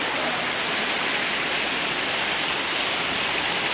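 Steady rushing of a small waterfall, water running down over a rock slab.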